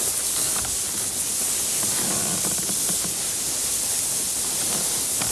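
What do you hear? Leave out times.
Bedclothes rustling as a man settles into bed and draws the sheets up, over a steady hiss.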